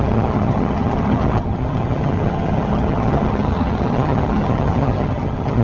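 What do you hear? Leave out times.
Car interior sound while driving: a steady engine hum, shifting a little in pitch as the speed changes, over the hiss of tyres on a wet road.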